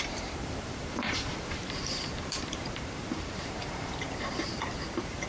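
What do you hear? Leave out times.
Mouth sounds of chewing a piece of hard milk chocolate: a few sharp clicks.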